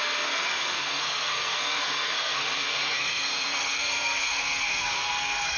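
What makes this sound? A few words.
power tool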